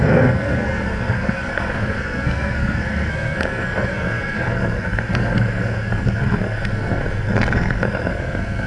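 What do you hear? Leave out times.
Off-road 4x4's engine running at low, steady speed while crawling over a loose-stone riverbed, with frequent knocks and rattles from stones under the tyres and the bouncing vehicle.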